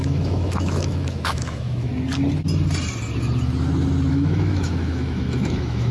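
2011 Ford F-150's 5.0 Coyote V8 revving up and falling back over and over as the pickup spins donuts on gravel, with scattered clicks. The sound breaks off for an instant about two and a half seconds in and comes back louder.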